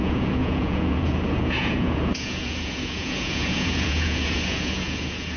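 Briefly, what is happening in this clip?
Machinery of a moisture-measuring robot handler running with a steady low hum and mechanical noise.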